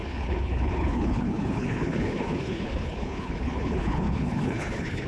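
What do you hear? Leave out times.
Indian Railways passenger express rolling slowly past on the near track, its coach wheels running over the rails in a loud, steady rumble.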